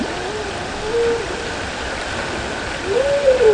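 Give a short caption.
Underwater recording of a bowhead whale calling.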